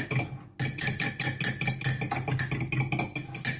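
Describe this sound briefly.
Metal fork whisking a vinaigrette in a small ceramic bowl: rapid, continuous clicking of the tines against the bowl.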